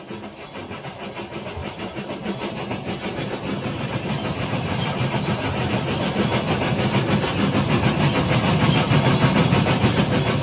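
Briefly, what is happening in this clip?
Battery-powered Rail King toy trains running on plastic track: a steady whirring rattle from the small motor and wheels that grows louder as a train nears and passes.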